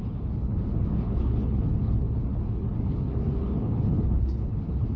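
Steady low road and engine rumble inside the cabin of a 2019 Ford Transit van cruising at about 50 mph.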